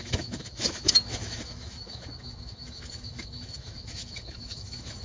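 Light clicks and rattles of a climbing treestand's metal frame and straps being handled and set upright, mostly in the first second and a half. A steady high insect trill runs underneath.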